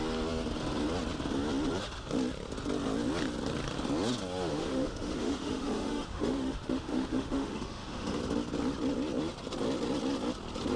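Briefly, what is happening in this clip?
Dirt bike engine revving up and down continuously under a riding load.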